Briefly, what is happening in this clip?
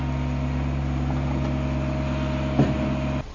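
Diesel engine of a combine harvester running steadily with a deep drone.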